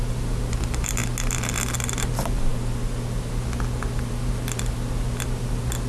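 Pointed steel nib in an oblique holder scratching across paper as it draws a long pen stroke, a dense rasping run from about one to two and a half seconds in, then a few faint ticks of the nib near the end, over a steady low hum.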